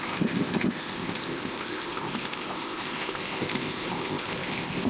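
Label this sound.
running water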